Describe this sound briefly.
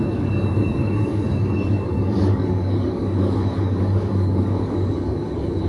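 Gornergrat Railway's electric rack train running uphill.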